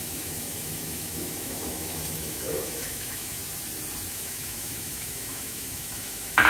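Steady low hiss of food frying in a pan on a gas stove, with a short, louder clatter near the end.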